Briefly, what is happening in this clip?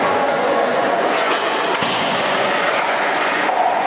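Ice rink ambience: a steady scraping hiss of skate blades on the ice, with a few sharp knocks of sticks or pucks.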